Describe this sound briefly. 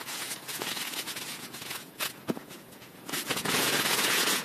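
Paper towels crinkling and rubbing as greasy bicycle hub parts and the hub axle are wiped clean.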